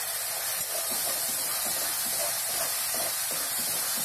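Ginger-garlic paste frying in hot mustard oil in a kadhai: a steady, loud sizzle.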